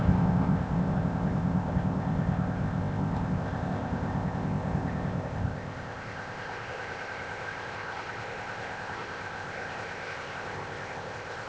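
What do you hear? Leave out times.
Diesel engine driving a mobile rice-milling machine (huller and polisher), running steadily.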